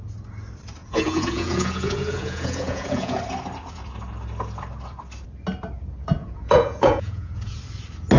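Tea poured into a glass carafe, the filling sound rising steadily in pitch for about three seconds as the carafe fills. Then a few clinks and one loud clunk near the end as kitchenware is handled and set down.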